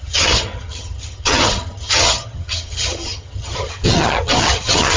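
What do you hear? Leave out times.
Irregular scrapes, rubs and knocks as a cylindrical metal room stove is handled.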